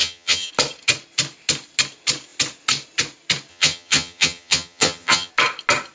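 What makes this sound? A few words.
mortar and pestle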